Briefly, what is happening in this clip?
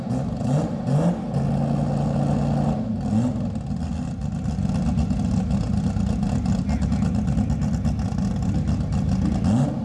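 Drag-prepped Toyota Supra's 2JZ straight-six engine idling.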